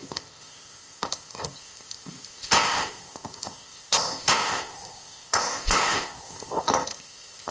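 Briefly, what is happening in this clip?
Hammer blows on a steel punch set in the pivot of a rusty switchblade lying on an anvil.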